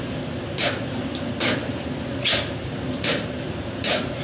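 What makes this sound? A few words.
breathing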